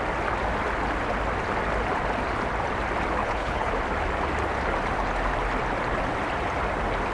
Chem. des Primevères, Aix-les-Bains, France - Bords du Sierroz
Les glouglous du Sierroz renaissance après la sécheresse.
France métropolitaine, France, 16 September 2022